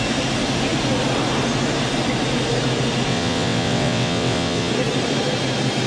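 Diesel shunting locomotive's engine running steadily, a low drone under a constant wash of railway-station noise.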